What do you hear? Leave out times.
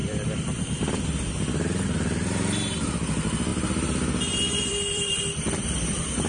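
Kawasaki Ninja 650R's parallel-twin engine idling with steady, even firing pulses, rising and falling in pitch briefly a couple of times.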